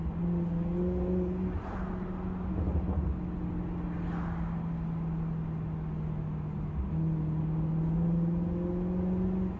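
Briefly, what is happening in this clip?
Audi S6 engine heard from inside the cabin while driving at steady cruising revs, a low even drone that shifts slightly in pitch a few times.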